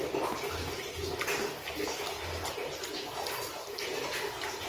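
A person chewing a mouthful of rice close to the microphone, with wet smacking mouth sounds and irregular soft clicks.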